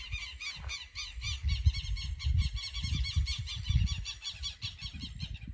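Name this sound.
bird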